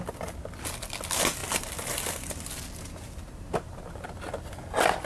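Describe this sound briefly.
Plastic shrink wrap being torn and crinkled off a sealed cardboard trading-card mega box.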